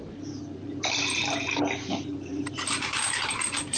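Hand-twisted salt or pepper mill grinding seasoning, in two short spells: one about a second in, and a longer one near the end.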